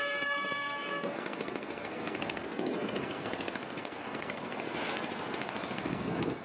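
A river passenger launch's horn sounds a chord of steady tones, cutting off about one and a half seconds in. It gives way to a rapid rattling engine noise with water rush, and another horn blast begins near the end.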